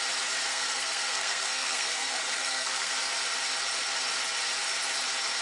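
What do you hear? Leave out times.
South Bend lathe running at 270 rpm while a shop-made parting tool cuts through 1-inch 1018 mild steel round stock under power feed, with cutting oil applied. It makes a steady, unbroken mechanical drone of several held tones over the noise of the cut.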